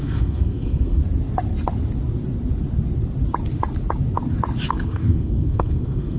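Dry twigs and leaf litter snapping underfoot: a scatter of sharp clicks, mostly bunched in the middle, over a steady low rumble.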